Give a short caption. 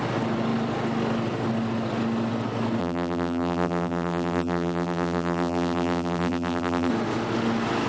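Lawn tractor's 12 hp Briggs & Stratton engine running steadily as the tractor drives across the grass, a constant, even hum with no changes in speed.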